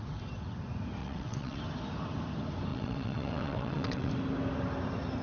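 Steady low rumbling background noise, with a faint hum through the middle. A few light metallic clinks come from a bridle's bit and curb chain as it is taken off a horse's head.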